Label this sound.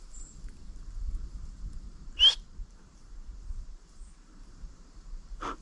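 whistle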